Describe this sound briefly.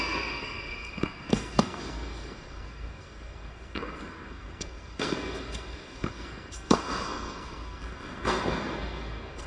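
Tennis ball struck by rackets and bouncing on an indoor hard court during a rally.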